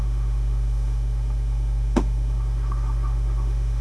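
A steady low hum with no other activity, broken by a single sharp click about two seconds in.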